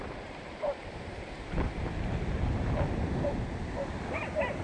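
Wind buffeting the microphone over surf washing up on a sandy beach. Short pitched cries, like whines, come through every half second to a second, with a brief cluster near the end.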